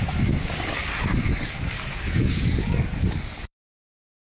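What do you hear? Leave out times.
A vehicle moving over flooded, hail-strewn desert ground: a steady rough rushing noise with water splashing and irregular low rumbles.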